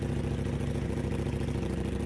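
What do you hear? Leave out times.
Ducati Panigale V4's V4 engine idling steadily through an FM Project aftermarket exhaust.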